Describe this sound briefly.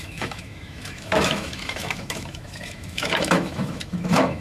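Sticks of firewood knocking and clattering against each other and the metal cookstove as they are gathered and pushed into the stove's firebox, with several louder knocks spread through.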